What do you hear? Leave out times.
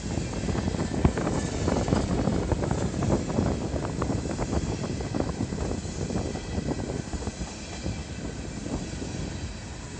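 Empty coal hopper cars of a long freight train rolling past at close range, a steady rumble with the wheels clicking and clacking over the rails.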